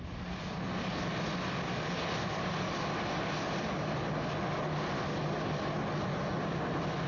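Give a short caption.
Bombardier Challenger business jet's turbofans at take-off power, their whine falling in pitch as it climbs away.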